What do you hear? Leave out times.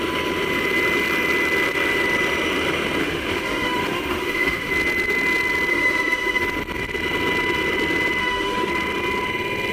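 HH-60 Pave Hawk helicopter hovering, heard from its open cabin door: the twin turboshaft engines and rotor make a loud, steady noise with a constant high whine over it.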